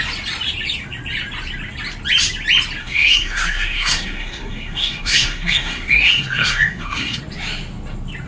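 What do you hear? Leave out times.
Pet birds chirping in quick bursts of short, high calls.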